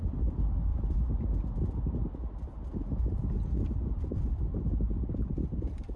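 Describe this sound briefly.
Steady low rumble of road and engine noise inside a moving Jeep Wrangler's cabin.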